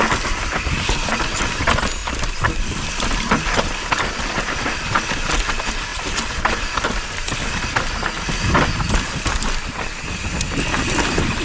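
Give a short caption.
Mountain bike descending a rocky dirt singletrack: tyres crunching over dirt and stones with constant clattering and rattling of the chain and frame, and wind rumbling on the microphone.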